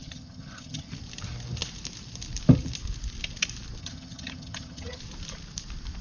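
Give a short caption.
Brush-pile fire crackling, with frequent sharp pops over a low rumble.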